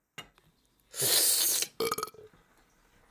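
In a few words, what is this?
burp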